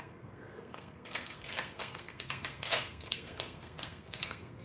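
Small black foil blind-bag packet being torn open and crinkled by hand, a quick irregular run of sharp crackles starting about a second in.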